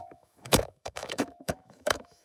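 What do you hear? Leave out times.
Handling noise: a run of sharp knocks and clicks, some with a faint rattle, as the recording device is gripped and moved about.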